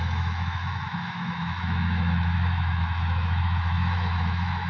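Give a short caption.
Sonalika DI-50 RX tractor's diesel engine running steadily under load while driving a rear-mounted rotary tiller through dry soil.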